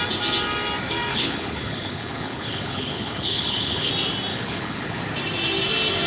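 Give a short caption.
Dense, jammed street traffic: engines of cars, auto-rickshaws and motorcycles running, with vehicle horns honking again and again.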